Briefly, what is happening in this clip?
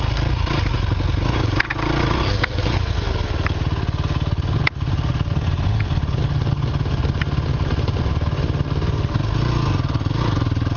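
Yamaha dirt bike engine running under throttle along a rough trail, its revs rising and falling, with clatter from the bike and a few sharp knocks over the ground.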